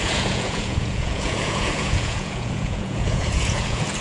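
Wind buffeting the microphone over water lapping against a boat, with a steady low hum underneath.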